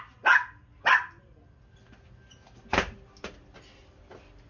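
A dog barking three times in quick succession, followed by a sharp knock about three seconds in.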